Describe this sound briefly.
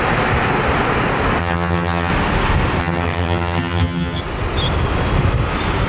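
Kumamoto City streetcar running on street track: a steady rumble of wheels on rail.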